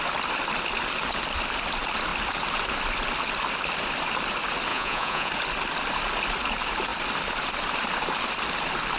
Voverynė, Lithuania, springlets valley
there is real valley of small springlets near the swamp. combined recording of a pair of omni mics (closer details) and sennheiser ambeo for atmosphere
Utenos apskritis, Lietuva, March 2021